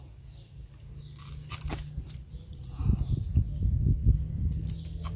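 Knife cutting through the crown where a hand of green bananas joins the bunch's stalk, a rough scraping and crunching of blade in fibrous stem that grows louder about two and a half seconds in.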